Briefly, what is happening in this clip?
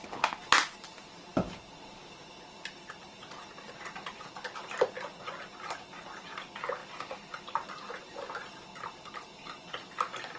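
Spoon stirring coffee in a mug.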